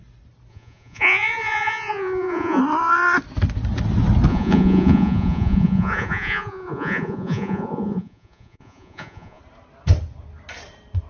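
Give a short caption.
A domestic cat yowling.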